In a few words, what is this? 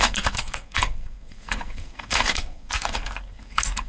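marker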